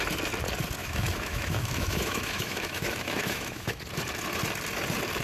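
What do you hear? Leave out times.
Plastic toy snowplow truck pushed across gritty, icy pavement, its wheels and front plow blade scraping and crackling over sand and grit.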